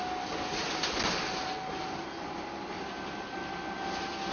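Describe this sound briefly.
Interior of a city transit bus under way, heard from the rear seats.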